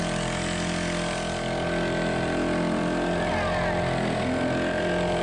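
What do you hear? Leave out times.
A Honda four-stroke bumper-boat motor running steadily close by, with the motors of other bumper boats running around it.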